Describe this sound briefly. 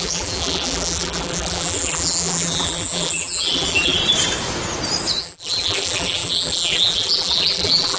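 Wild woodland birds calling and singing, many short high-pitched chirps and twitters overlapping.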